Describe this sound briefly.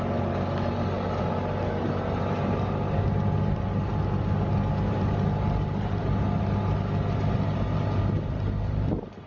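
Four-wheel-drive vehicle's engine pulling hard up a steep road.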